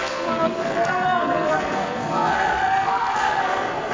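Voices of onlookers calling out in a hall during a grappling bout, with a few dull thumps of bodies on the ring mat about a second in.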